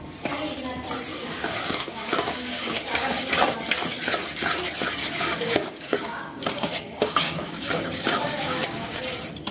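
Steel spoon stirring and scraping a steel pot, mixing semolina and maida flour into a thick batter, with frequent clinks of the spoon against the pot.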